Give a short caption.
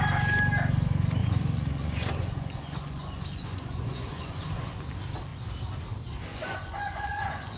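A rooster crowing several times in the background.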